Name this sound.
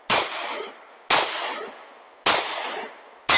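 pistol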